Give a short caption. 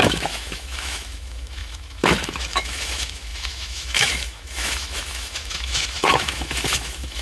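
Axe splitting firewood on a wooden chopping block.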